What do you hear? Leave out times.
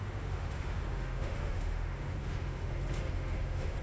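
Inside an Alexander Dennis Enviro400H MMC hybrid double-decker bus on the move: the drivetrain's steady low drone with road noise, and a few faint clicks.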